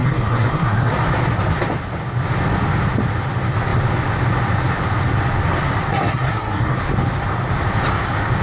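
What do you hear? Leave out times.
Passenger train running at speed, heard from aboard: a steady rumble and rush of wheels on rail, with irregular clicks as the wheels cross rail joints.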